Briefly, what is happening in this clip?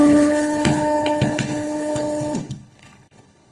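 A steady electric whine switched on and off in five short bursts.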